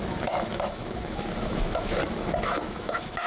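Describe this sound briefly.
Fried rice cooking in a wok: a steady sizzle of the boiling sauce under the rice, with repeated sharp scrapes and knocks of the spatula against the wok as the rice is stirred in. The scraping comes in two busy stretches.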